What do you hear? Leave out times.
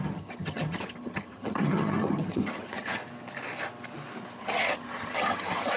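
Hand tools rubbing and scraping against a leather boot's upper and sole in uneven strokes.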